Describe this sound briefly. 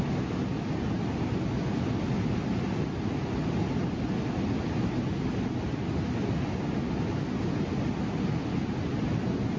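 Steady, loud rush of a fast whitewater river pouring through rapids between boulders.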